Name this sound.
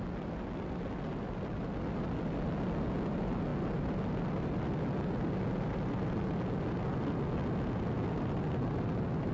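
rocket engine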